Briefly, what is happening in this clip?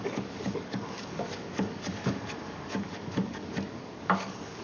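Kitchen prep: knives chopping and scraping on cutting boards, with utensils clinking, in irregular knocks rather than a steady rhythm.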